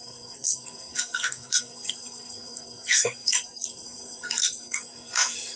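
Eating stir-fried clams by hand: irregular sharp clicks and wet smacks of clam shells and chewing, a few each second, over a faint steady hum.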